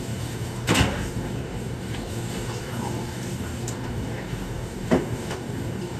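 Kitchen tap running into a sink, with two short clunks about a second in and about five seconds in.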